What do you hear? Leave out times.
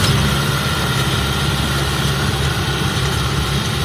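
Farm tractor engine running steadily as it pulls a rotary tiller through the soil.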